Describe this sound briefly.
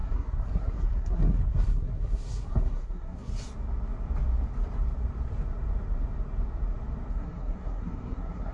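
Low rumble inside the cab of an electric Rivian R1T pickup rolling slowly over a rough dirt trail: tyres and suspension working over the bumps, with a few sharp knocks and rattles.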